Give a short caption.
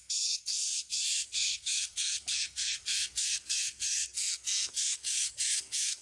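An animal calling close by.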